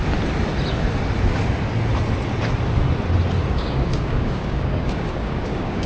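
City street ambience: a steady low rumble of traffic, with a few faint clicks.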